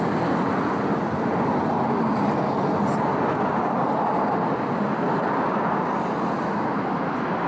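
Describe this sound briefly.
Steady running noise of a moving vehicle heard from inside it, an even rushing sound with no sharp events.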